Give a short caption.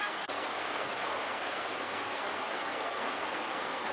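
Heavy rain pouring down in a steady, dense hiss.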